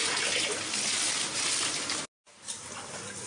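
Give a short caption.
Outdoor insect buzzing over a steady high-pitched drone, with a few brief rustles.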